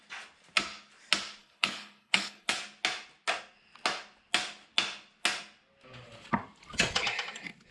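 Hammer blows on the bent metal around the leaf-spring U-bolts of a Toyota FJ40 axle, struck to straighten it back: about fifteen sharp strikes in a steady rhythm of two to three a second, stopping about five and a half seconds in, followed by a looser clatter.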